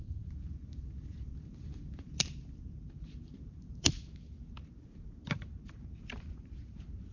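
Dry branches snapping as they are broken by hand: four sharp cracks in the second half, the loudest near the middle, with fainter crackles between.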